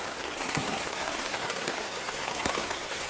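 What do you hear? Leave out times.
Steady rain falling on the open water of a reservoir, an even hiss of countless drops.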